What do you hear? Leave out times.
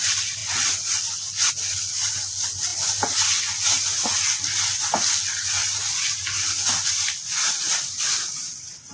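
Plastic-gloved hand kneading soft cookie dough in a glass bowl to work the cocoa powder in: the glove crinkles and rustles with small squishing crackles, over a steady low hum.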